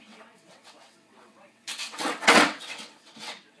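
A skateboard ollie on carpet: a sharp knock as the tail is popped about two seconds in, then a louder thud half a second later as the board and feet come down, and a smaller knock about a second after.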